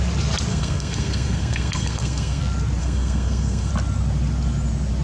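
A motor hums steadily at a low pitch, with a few sharp clicks and faint short high tones over it.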